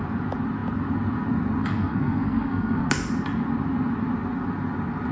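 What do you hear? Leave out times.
Steady low rumble.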